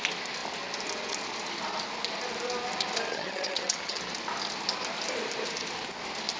Kidričeva ulica, Bevkov trg - a jet of water
6 June 2017, 17:49